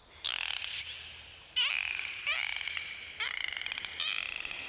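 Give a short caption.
Dolphins calling: a run of short, squeaky chirps and whistles, some sliding up or down in pitch, with a few buzzy click trains, over a steady low hiss.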